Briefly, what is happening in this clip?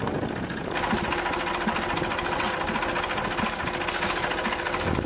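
Tractor engine running steadily as it pulls a potato planter.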